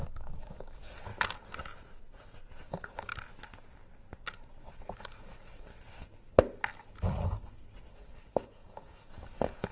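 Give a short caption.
Pressed baking soda blocks being squeezed and crumbled by hand, crumbs and powder falling into a plastic basin: a dense run of irregular soft crunches and crackles.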